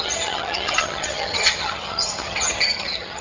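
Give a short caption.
A basketball dribbled and bouncing on a hardwood gym floor during live play, with crowd and player voices and shouts throughout. A steady low hum runs underneath.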